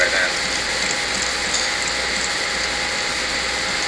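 Steady hiss of room background noise, with a faint voice briefly at the start.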